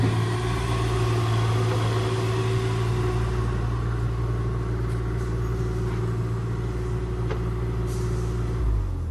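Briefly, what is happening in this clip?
Diesel engine of heavy construction equipment running steadily at working revs.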